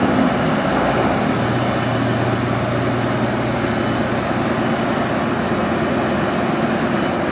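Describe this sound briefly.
A crab boat's diesel machinery running steadily at close range: a steady hum over a wash of noise.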